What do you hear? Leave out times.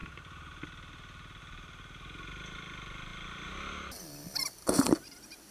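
KTM Duke 390's single-cylinder engine running steadily at low revs.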